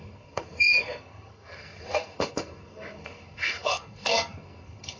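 A string of sharp clinks and knocks of steel kitchenware: a metal spoon or spatula against a steel kadhai of cooked dough, and its lid being handled. One clink about half a second in rings briefly, and the loudest knock comes about four seconds in.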